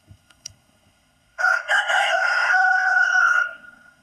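A rooster crowing once, a call of about two seconds that begins one and a half seconds in, rough at first and ending on a long held note.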